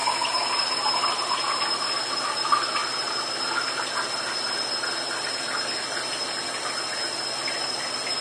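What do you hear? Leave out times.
Thin stream of filtered water falling from a homemade activated-carbon bottle filter into a drinking glass.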